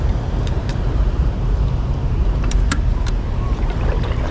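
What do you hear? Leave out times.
Steady wind rumble on the microphone over moving river water.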